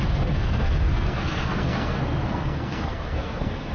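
Wind buffeting the microphone and water rushing along the hull of a kayak moving at speed under an electric trolling motor. The rumble eases off a little after about a second and a half.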